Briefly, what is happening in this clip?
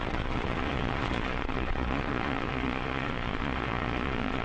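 Motor scooter riding along, its engine running steadily under heavy wind noise on the camera's microphone, loud and harsh.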